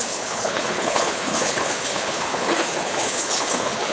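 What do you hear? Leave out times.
CSX Tropicana juice train's refrigerated boxcars rolling past close by: steady wheel rumble and clatter over the rail joints, with brief high wheel squeals a few times.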